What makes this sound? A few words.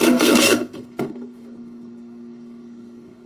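impact driver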